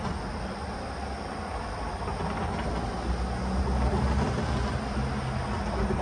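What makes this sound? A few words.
traffic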